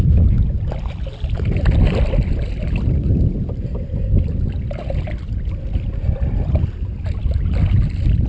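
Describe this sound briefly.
Kayak paddling: a double-bladed paddle dipping and splashing stroke after stroke as a sea kayak moves through the water, heard as uneven low, rushing noise with short splashy ticks.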